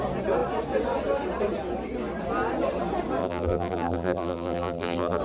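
Busy restaurant dining-room chatter: many voices talking over one another in a large room.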